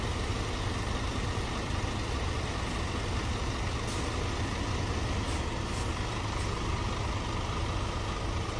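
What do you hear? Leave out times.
City bus diesel engines running in street traffic, a steady low rumble.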